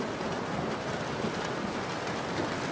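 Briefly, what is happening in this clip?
Steady rain falling.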